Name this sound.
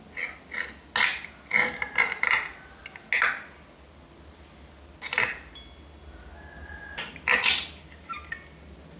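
hand saw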